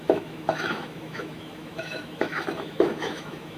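Spoon stirring a dry flour mix in a glass bowl: faint, irregular scrapes and light clinks of the spoon against the glass, about a dozen in all.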